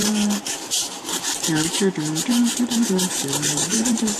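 Paper envelope being cut open along its edge with a small blade: a rapid, continuous rasping scrape of the cut through the paper.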